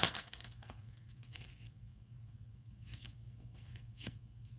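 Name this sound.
foil wrapper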